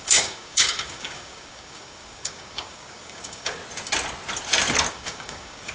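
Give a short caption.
Hand screwdriver driving a screw to fasten a car grille to its mounting brackets: scattered light clicks and short scrapes.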